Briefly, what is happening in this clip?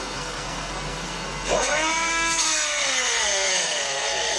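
Pneumatic die grinder with a cut-off wheel running with a steady hiss.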